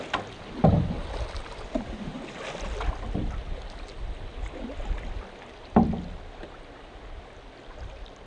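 Water rushing and lapping around a paddled canoe moving through a stream's riffles, with two sharper, louder thumps, about half a second in and about five and a half seconds in.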